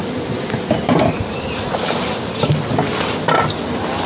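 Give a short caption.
Honeybees buzzing around an open hive, with a few light knocks and scrapes as the wooden hive box is worked by hand.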